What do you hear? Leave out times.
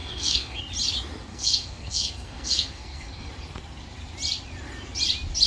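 Outdoor chirping.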